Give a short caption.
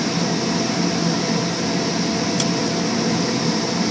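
Steady drone of the electric blower fan that keeps an inflatable bounce house inflated.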